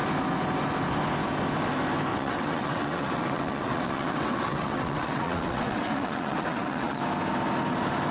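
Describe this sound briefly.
Diesel engine of a Volvo L150H wheel loader running steadily under work, with a whine that rises and falls now and then as the loader moves.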